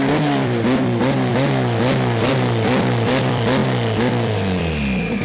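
Turbocharged drag-racing Chevette engine idling with an uneven pulse about three times a second, then sagging in pitch and cutting off a little after four and a half seconds in. A faint high turbo whine keeps falling away as the turbocharger spins down.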